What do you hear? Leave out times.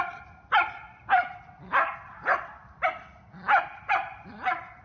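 A dog barking repeatedly and steadily.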